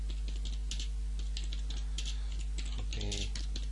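Typing on a computer keyboard: quick, irregular key clicks over a steady low electrical hum.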